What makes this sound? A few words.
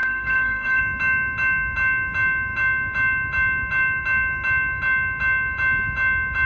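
crossing bell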